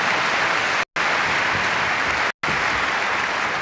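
Tennis crowd applauding steadily after a point, the sound cutting out completely for a moment twice.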